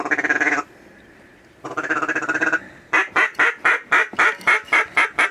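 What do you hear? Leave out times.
Hand-blown duck calls sounding long runs of rapid quacks and fast chatter, broken by short pauses, as hunters call circling ducks in to the decoys.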